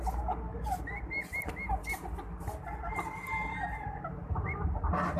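Chickens clucking, with a run of short, high chirping notes in between. A louder, harsh call bursts out near the end.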